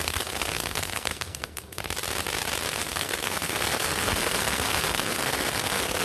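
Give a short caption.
Ground firework fountains burning: a loud, steady hiss of spraying sparks, thick with fast crackling.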